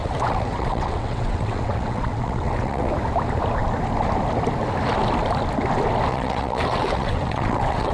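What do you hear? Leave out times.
Shallow water splashing and sloshing while a hooked speckled trout is led in and landed, over a steady low wind rumble on the microphone.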